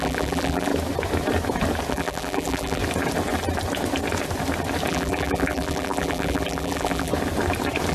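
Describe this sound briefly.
Tomato-and-fish sauce simmering in a pan, a faint steady bubbling made of many tiny pops.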